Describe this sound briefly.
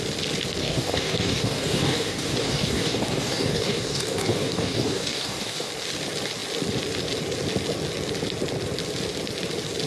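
Bicycle tyres crunching and crackling over a packed gravel trail, with wind rumbling on the microphone.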